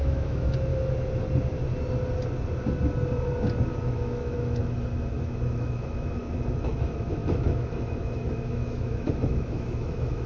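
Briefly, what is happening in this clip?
Seibu 2000 series electric train running, heard from inside the car: a steady low rumble of wheels on track, with motor and gear tones that slowly fall in pitch as the train slows.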